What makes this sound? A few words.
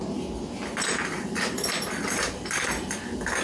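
metal chain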